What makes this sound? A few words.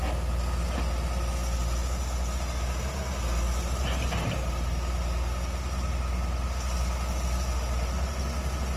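excavator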